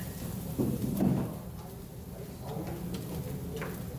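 A dull thump about a second in, then a few light clicks near the end, over a steady low hum.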